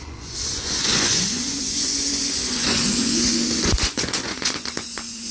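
Two Winda Crackling Ground Bloom Flower fireworks spinning on concrete: a loud hissing spray of sparks starts about half a second in, with a low tone that rises and then holds as they whirl. From about three and a half seconds in, sharp crackling pops break out over the hiss.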